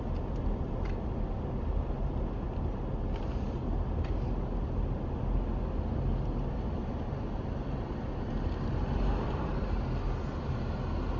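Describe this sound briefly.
Car driving, a steady low rumble of engine and tyre noise.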